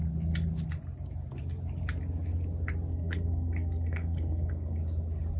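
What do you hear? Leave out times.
A cat crunching dry kibble, with irregular crisp crunches over a steady low hum.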